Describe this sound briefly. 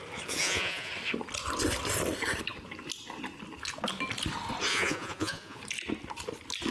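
Close-miked eating sounds: several people slurping broth and chewing boiled chicken and green onions, with many short wet clicks and mouth noises.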